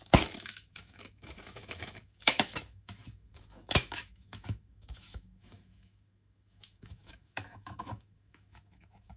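Plastic DVD case being handled: a sharp snap as the case is opened, then clicks and rattles as a disc is pressed off the centre hub, with more clicks near the end as the case is shut and set down.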